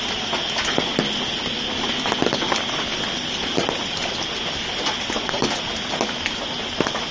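Footsteps on a wet brick path: irregular sharp taps, often in close pairs, over a steady high-pitched drone.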